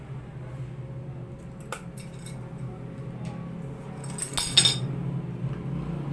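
Small clicks and scrapes of a tester screwdriver working at the pins in an LED bulb's plastic base, with a louder burst of scraping clicks about four and a half seconds in, over a steady low hum.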